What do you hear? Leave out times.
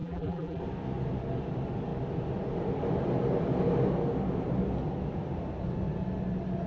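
Interior running noise of a Tokyo Metro 9000 series train car.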